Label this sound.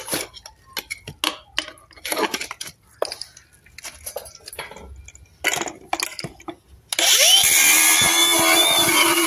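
angle grinder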